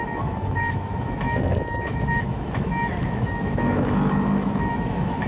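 Cabin sound of a 2015 Audi A4 Quattro's turbocharged four-cylinder engine and tyre noise under way on a wet race track, the engine note rising briefly about three and a half seconds in. A high beeping tone repeats on and off throughout.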